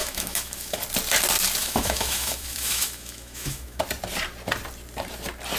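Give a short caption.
Plastic wrap and cardboard of a sealed 2021 Absolute Football trading-card box being torn open and handled, with the foil pack inside rustling: irregular crinkling, tearing and sharp clicks.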